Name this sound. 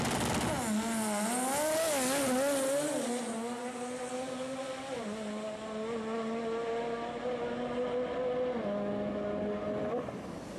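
rotary engine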